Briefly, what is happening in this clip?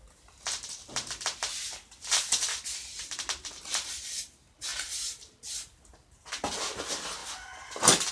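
Trowel blade and hands scraping and packing wet, gritty cement mix: irregular scrapes and rubs with occasional sharp knocks of the blade.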